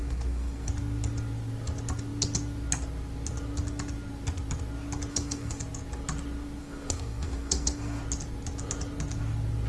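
Typing on a computer keyboard: irregular light key clicks, some in quick runs, over a steady low hum.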